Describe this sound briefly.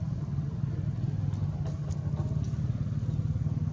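A steady low drone, like an engine running nearby, that holds level throughout. Faint high clicks and a brief chirp sound over it.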